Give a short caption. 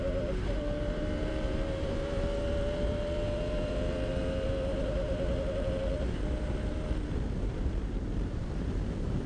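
Bajaj Pulsar RS200's single-cylinder engine accelerating hard through the gears under load.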